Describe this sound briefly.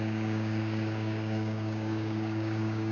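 EGO 56-volt cordless electric lawn mower running with its mulching plug fitted, the blade spinning at a constant speed: a steady low hum with overtones over a hiss of air.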